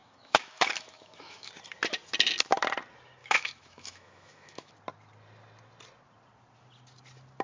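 Small hatchet chopping into a short stick of wood, with two sharp knocks in the first second, then a cluster of wooden knocks and splintering clatter as the stick splits and the pieces are handled on concrete.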